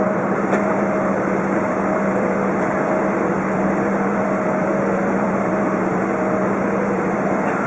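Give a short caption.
Steady cabin noise inside a Boeing 777-200 taxiing after landing: the jet engines at idle and the cabin air system, with a constant low hum.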